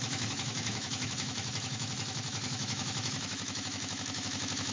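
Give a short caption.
Engine of a hydraulic firewood-splitting machine running steadily as its wedge is forced into a gnarled root stump, the note shifting a few times under load.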